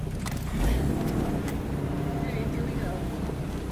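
A vehicle engine idling steadily, heard from inside a vehicle's cab, with a few light clicks in the first couple of seconds.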